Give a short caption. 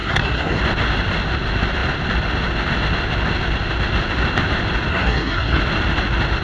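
Steady rush of wind and tyre noise from a car driving at highway speed, as heard by a camera mounted on the car's roof.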